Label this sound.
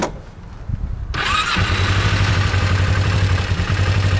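motorcycle engine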